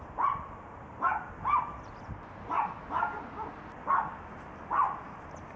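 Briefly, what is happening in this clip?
Chihuahua puppies barking.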